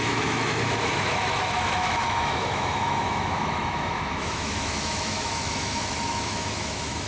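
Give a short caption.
Highway coach bus pulling away and driving off.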